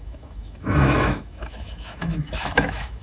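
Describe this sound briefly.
Cardboard boxes being handled and set down on a countertop.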